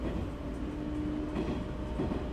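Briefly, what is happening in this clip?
A Tosa Kuroshio 9640-series diesel railcar running between stations: a steady engine drone whose tones shift a little in pitch, over rumbling wheel and rail noise.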